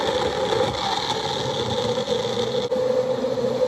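Magic Bullet blender motor running steadily at full speed, blending ice and frozen fruit. It gives a loud whirring hum, with a brief dip about three seconds in.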